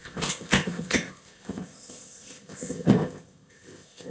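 Cardboard shipping box being handled and opened by hand: an irregular run of short rustles, scrapes and knocks, with the loudest knock about three seconds in.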